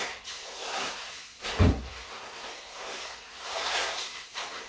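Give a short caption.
String mop swishing over a tiled floor in short, scattered strokes.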